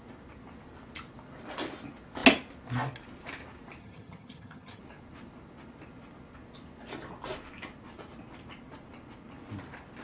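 A person eating close to the microphone: scattered short smacks and clicks of chewing and of chopsticks against bowls, with one sharper click about two and a half seconds in.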